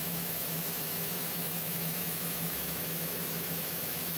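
Powered-on plasma cutter running with its cooling fan, giving a steady hiss over a low, even hum.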